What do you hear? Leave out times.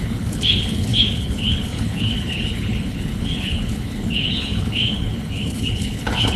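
Egg omelette cooking in a cast-iron pan, with a faint sizzle and several clinks and scrapes of a spoon, glass lid and steel spatula against the pan.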